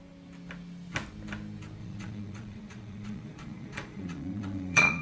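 Chef's knife slicing rolled sage leaves into ribbons on a plastic cutting board: light, regular taps of the blade on the board, about two or three a second. About four and a half seconds in comes one sharper clink with a short ring.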